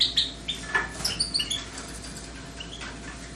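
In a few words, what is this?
songbird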